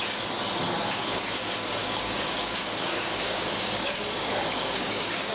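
PET bottle filling and capping machine running: a steady mechanical noise with many light clinks and clicks throughout.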